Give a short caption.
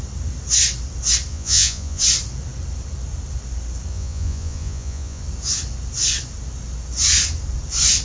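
A piece of foam sponge loaded with pink paint being stroked over a sheet of EVA foam.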